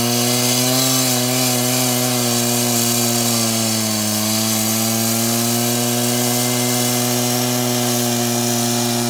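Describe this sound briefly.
Handheld electric power cutter grinding through a prestressed spun-concrete pile, its motor pitch sagging as the blade bites under load.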